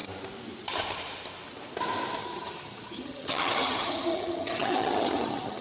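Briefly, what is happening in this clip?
Badminton rally in a large echoing hall: about seven sharp smacks of rackets hitting the shuttlecock.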